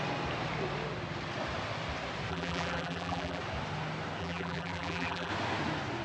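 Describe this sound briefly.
Wind and small waves on a sandy beach, with a faint low hum coming and going.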